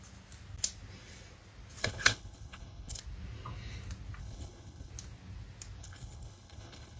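Mostly near silence, with a few faint clicks and rustles of hands handling card stock and small 3D foam adhesive pads. The sharpest click comes about two seconds in.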